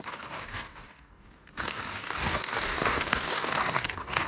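Packing wrap being crinkled and rustled by hand as an item is unwrapped. It starts about two seconds in, after a quieter stretch of small handling clicks, and goes on densely through most of the rest.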